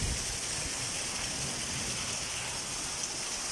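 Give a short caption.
Heavy rain falling steadily, a continuous hiss.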